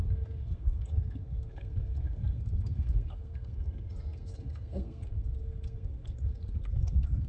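Motor oil pouring and glugging from a large plastic jug into a funnel in a truck engine's oil filler, a steady uneven low gurgle with small drips and ticks.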